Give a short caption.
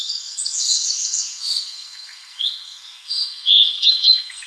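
Birds calling and chirping.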